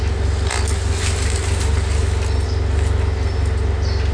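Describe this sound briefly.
Two sharp clicks of a garden tool working in soil and roots while a plant clump is dug out.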